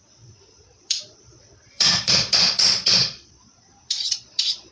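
Metal spoons clinking against each other and the rim of a metal pan while scraping whipped cream off: one tap, then a quick run of five sharp knocks about two seconds in, and two more near the end.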